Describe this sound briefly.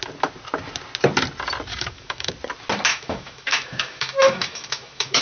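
Handling noise.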